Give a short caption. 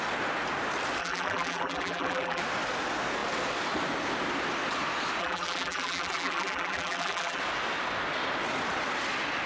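Ice hockey game heard in an ice hall: a steady wash of rink noise.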